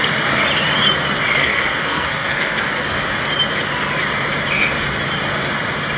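Steady outdoor ambient hiss with a few faint, short bird chirps.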